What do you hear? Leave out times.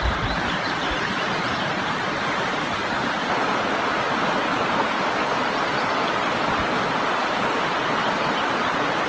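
Steady rush of flowing river water, an even hiss without a break.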